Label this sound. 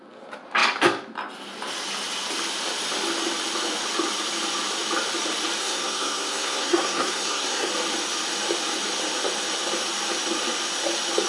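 water tap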